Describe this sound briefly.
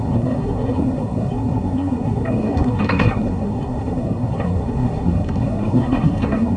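MAZ Zubr truck crane's diesel engine running with a steady low hum.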